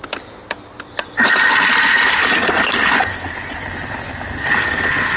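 A few clicks from the Thermomix TM5's selector dial being turned, then its motor starts at speed 3 and runs with a steady whine, churning the liquid hollandaise base of eggs, lemon juice and wine. The churning is loudest for about two seconds and then settles a little quieter.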